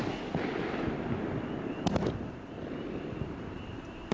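World Class Fireworks 'Believe' 500-gram firework cake firing its shots, with sharp bangs as shells launch and burst. There is a quick cluster of two or three bangs about two seconds in and another near the end, with a steady noisy hiss between them.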